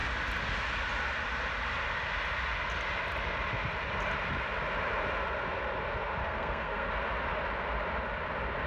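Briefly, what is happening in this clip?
Antonov An-225 Mriya's six Ivchenko-Progress D-18T turbofan engines running loud and steady.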